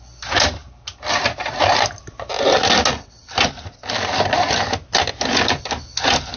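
Cassette loading mechanism of a Fisher FVH-4901 VCR taking in a VHS tape, clattering and clicking irregularly. The gear train is not meshing cleanly, which the repairer thinks is because a gear slipped out of line with the motor's spiral gear during reassembly.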